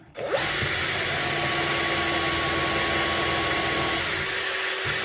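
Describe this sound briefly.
Cordless drill running steadily, boring a through-hole for a handle in a white oak and epoxy board through a Kreg drilling jig.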